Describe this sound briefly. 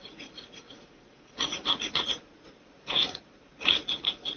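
A toothpick scratching through wet paint on a wooden board as it swirls the paint.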